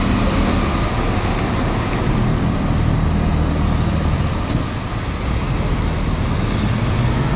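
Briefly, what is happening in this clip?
Police SUV engine idling steadily close by.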